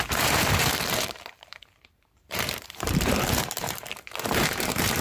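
Clear plastic storage bags packed with lace and ribbon trim crinkling as they are handled and shifted. The sound comes in two spells with a silent gap of about a second between them.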